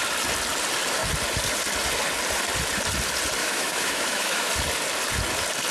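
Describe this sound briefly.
Fast-flowing floodwater rushing across a village road, a steady rush of moving water. A few brief low thumps break through it.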